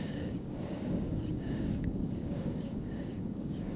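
Wind rumbling on the microphone over small waves lapping around a wading angler, with faint, irregular light ticks.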